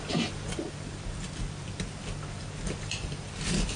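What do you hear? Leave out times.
Scattered faint taps and scrapes of a kitchen knife against a freshly scaled mejina (largescale blackfish) on a plastic cutting board in a stainless steel sink, as the knife is set behind the fish's head to start cutting.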